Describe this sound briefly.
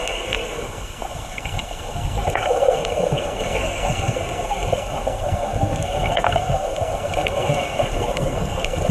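Underwater sound picked up by a camera below the surface.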